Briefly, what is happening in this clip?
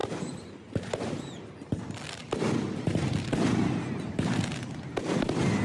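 Fireworks going off.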